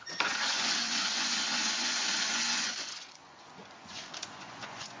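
Cordless electric ratchet running steadily for about three seconds, then stopping, as it backs out a fastener on the air cleaner housing.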